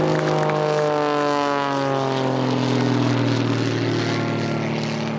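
A propeller aircraft flying past, its engine drone sliding steadily down in pitch as it goes by.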